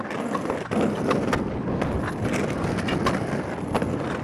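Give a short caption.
Kick scooter wheels rolling over rough, cracked concrete: a steady grinding rumble broken by frequent sharp clicks as the small hard wheels cross joints and cracks.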